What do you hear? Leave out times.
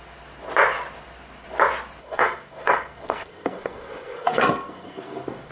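Kitchen knife slicing strawberries on a wooden cutting board.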